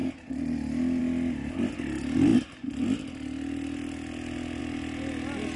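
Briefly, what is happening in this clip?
Enduro dirt bike engine revving in repeated bursts, its pitch climbing and dropping.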